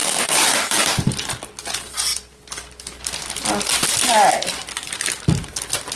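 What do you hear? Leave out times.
Plastic postal satchel crinkling and rustling as it is torn open and a wrapped parcel is pulled out.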